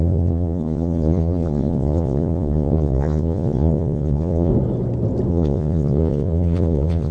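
Wind rumbling on the microphone over small waves lapping at a bass boat's hull: a loud, steady, low rumble.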